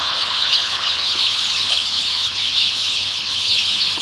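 A large flock of sparrows chirping all at once, many overlapping high chirps blending into a continuous, dense chatter.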